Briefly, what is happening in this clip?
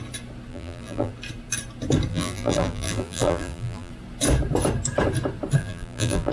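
Scattered clicks, taps and knocks of hands handling the bed plate and wiring of a small 3D printer.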